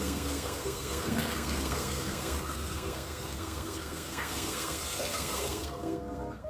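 Water running steadily from a bathroom mixer tap into a ceramic sink basin, shut off with the tap lever about five and a half seconds in.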